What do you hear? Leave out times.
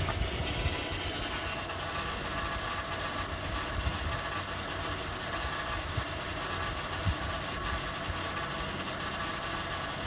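Audi A4 B5's 1.6-litre four-cylinder ADP petrol engine idling steadily in the engine bay.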